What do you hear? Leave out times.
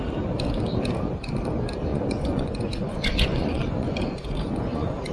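Bicycle ride on asphalt heard from a bike-mounted action camera: a steady rumble of wind and tyre noise, with frequent light, irregular clicks and rattles from the bike.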